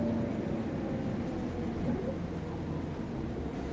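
Cabin noise of a 1996 Scania L113CRB route bus under way: its rear-mounted six-cylinder diesel runs with a steady low rumble, and a whine slides down in pitch over the first second or so.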